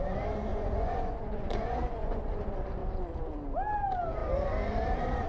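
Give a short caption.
MotoFlow K3000 electric dirt bike's motor and gearbox whining while riding, several tones that rise and fall with speed.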